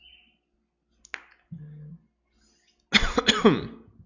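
A man's short burst of laughter near the end, the loudest sound, with the pitch falling. Before it, a single sharp click and a brief low hum.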